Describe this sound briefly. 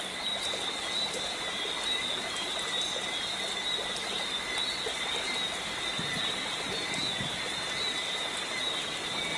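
Tropical forest ambience: a steady hiss of falling water under a continuous high-pitched frog chorus.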